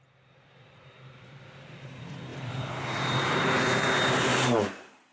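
Air Tractor 402B crop duster's Pratt & Whitney PT6A turboprop engine and propeller, growing steadily louder as the plane comes in low, with a steady high turbine whine. At its loudest, about four and a half seconds in, the pitch drops as it passes over, then the sound cuts off suddenly.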